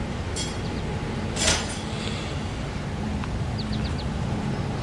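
An engine idling with a steady low hum, and a sharp metallic clank about one and a half seconds in.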